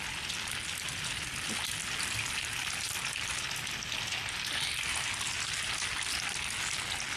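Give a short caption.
Steady rain falling, with many individual drops ticking sharply close to the microphone.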